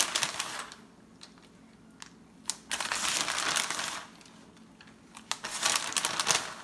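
Plastic bag of shredded cheddar cheese crinkling as it is shaken and squeezed. It comes in three bursts of about a second each: at the start, about two and a half seconds in and about five and a half seconds in.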